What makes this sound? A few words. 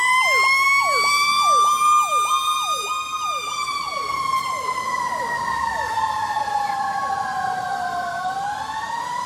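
siren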